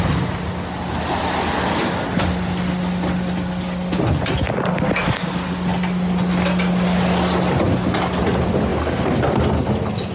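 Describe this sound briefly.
Rear-loading refuse truck working: a steady hum from the engine and hydraulics running the Terberg Omnidel bin lifts and the Olympus body's compaction plates, with hissing and repeated knocks and clanks as wheelie bins are lifted and tipped into the hopper.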